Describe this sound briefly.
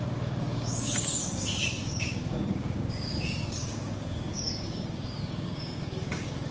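Short, high-pitched chirping calls in quick runs.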